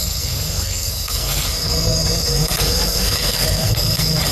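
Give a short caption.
Insects, crickets or similar, droning steadily in the background as an even, high-pitched hum.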